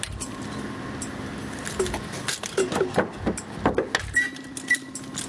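Bicycle clattering on pavement as it is hopped and balanced through street tricks: metal parts rattle and chink, with many sharp knocks, the loudest a little past the middle. The sound cuts off suddenly just before the end.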